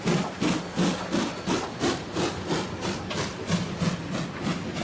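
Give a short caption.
Finnish Hr1 'Ukko-Pekka' Pacific steam locomotive no. 1009 pulling away, its exhaust chuffing loud and even.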